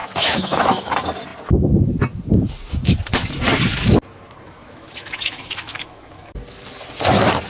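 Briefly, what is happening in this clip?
Small objects being crushed under a car tyre: several separate bursts of cracking, crunching and popping, with quieter stretches of the tyre rolling between them.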